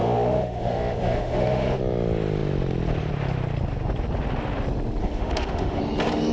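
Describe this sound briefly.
Small motorcycle engine heard from on the bike, its revs rising and dropping back over and over as the throttle is opened and closed, with wind rushing on the microphone.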